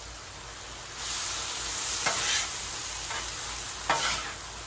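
Marinated steak sizzling on the hot steel top of a Blackstone flat-top griddle. The sizzle swells about a second in, and a couple of short clicks from a utensil sound over it.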